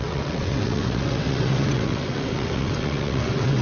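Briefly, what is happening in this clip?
Off-road SUV engine running as the vehicle crawls up a rocky track.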